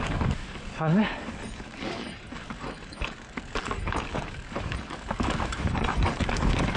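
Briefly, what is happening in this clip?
Steel hardtail mountain bike running fast down a rocky, leaf-covered trail: a dense rattle of tyres over stones and dry leaves, chain and frame clatter, and wind on the helmet microphone.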